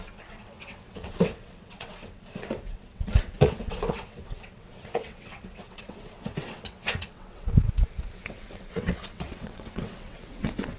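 Puppies scrabbling and pattering about a small wooden dog house, paws on its wooden floor and the paving, with scattered light knocks against the wood and a louder bump about seven and a half seconds in.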